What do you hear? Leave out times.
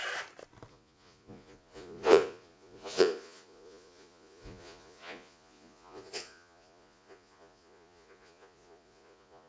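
Hard plastic e-bike battery case being assembled by hand.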